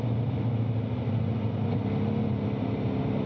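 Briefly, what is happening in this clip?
Race motorcycle engine running close by at low speed, its pitch rising and falling as it keeps pace with the riders.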